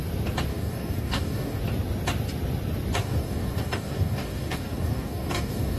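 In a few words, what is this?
ductwork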